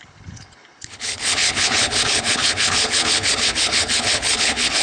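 Crumpled, vinegar-soaked aluminium foil scrubbed fast back and forth against a rusty metal barbecue leg to rub the rust off, in rapid, even strokes starting about a second in.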